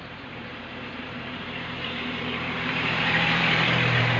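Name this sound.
engine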